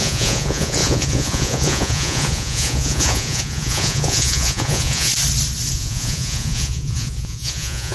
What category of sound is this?
Sound effects > Human sounds and actions